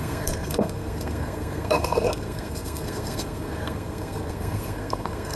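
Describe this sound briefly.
Small hard craft pieces clicking and clinking as they are handled.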